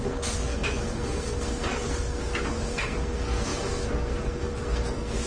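Low steady room hum with soft, irregular clicks, roughly one or two a second.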